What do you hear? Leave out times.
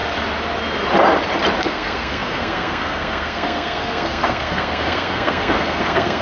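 Diesel engine of a Caterpillar 324D excavator and a waiting articulated dump truck running steadily.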